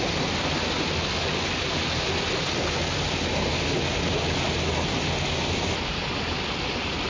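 Artificial rock waterfall splashing steadily, a continuous rush of falling water with a low hum beneath it.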